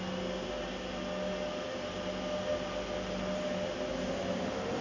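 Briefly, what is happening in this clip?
Metro train pulling out of an underground station: the electric traction motors whine, rising steadily in pitch as it speeds up, over the rush of wheels on the rails, and it grows louder as it passes.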